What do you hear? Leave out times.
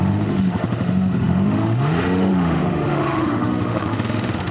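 Off-road 4x4's engine revved hard again and again, its pitch swelling up and falling back several times as the vehicle works across a muddy slope.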